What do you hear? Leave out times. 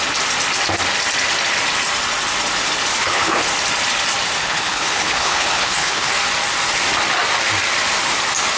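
Hot vegetable oil sizzling steadily in a frying pan as floured pork cutlets are laid in one by one.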